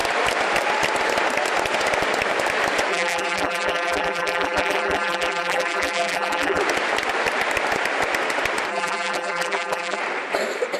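Audience applauding: dense, even clapping that dies away over the last two seconds or so.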